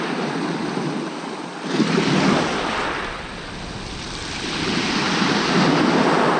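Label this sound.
waves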